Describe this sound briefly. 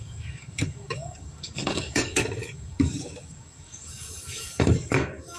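A handful of sharp metallic clinks and knocks from handling on a workbench.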